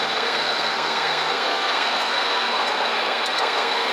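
Steady machinery noise from a moored warship: an even, loud rushing hiss, like ventilation blowers running, with a thin high whine held above it.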